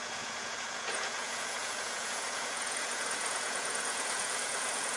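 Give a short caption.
Rice combine harvester's diesel engine running while its unloading auger discharges grain into a truck.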